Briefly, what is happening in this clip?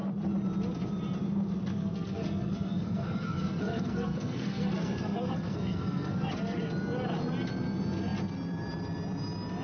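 Nissan Leaf NISMO RC's electric motor and single-speed drive whining, rising steeply in pitch as the car launches from a standstill.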